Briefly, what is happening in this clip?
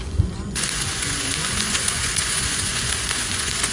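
Thick bone-in pork chops (pork tomahawk) sizzling on a hot round griddle pan.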